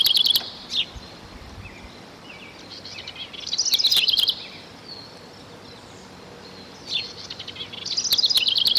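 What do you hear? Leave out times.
A songbird singing.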